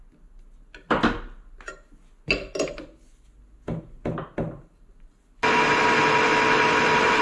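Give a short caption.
Metal parts and tools being handled at a workbench: scattered clinks, taps and knocks.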